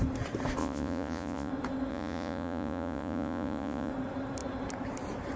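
A steady low hum over a rushing background noise, with a few faint clicks.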